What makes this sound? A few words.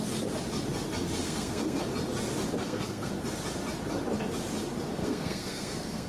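steam train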